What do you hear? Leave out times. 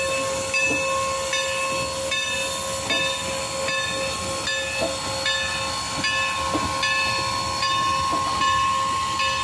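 Strasburg Rail Road No. 475, a 4-8-0 steam locomotive, pulling out of a station with rhythmic steam exhaust and hiss, over a steady whine.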